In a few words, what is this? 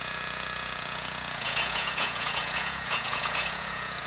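tiller engine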